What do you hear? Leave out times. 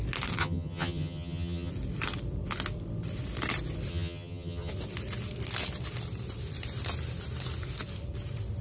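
Plastic bubble wrap crinkling and tearing as it is pulled open and stripped off an exhaust muffler, with irregular sharp crackles and snaps.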